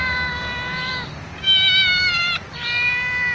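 Young cats meowing loudly to be fed: three long, drawn-out meows one after another, the middle one higher-pitched.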